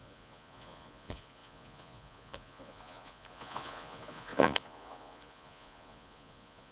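A few light knocks and clicks over a quiet background, with a short, louder clatter of knocks about four and a half seconds in; the boat's engine is not running.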